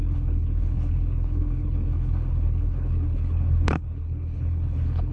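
Boat motor running at low speed, a steady low rumble with a faint hum above it. A sharp click about four seconds in, after which the rumble dips briefly, and fainter clicks near the end.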